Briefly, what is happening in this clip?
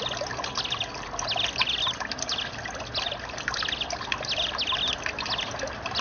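Water trickling and dripping steadily over a stone garden water feature, broken by many small irregular splashes from a house sparrow bathing in its shallow pool.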